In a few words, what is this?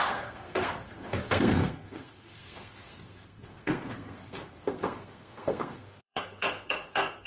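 hair dryer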